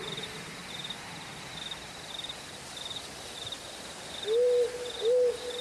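An owl hoots twice near the end, two short rising-and-falling hoots that are the loudest sounds, over a steady background of crickets chirping in regular trills about twice a second. The tail of a wolf howl fades out at the very start.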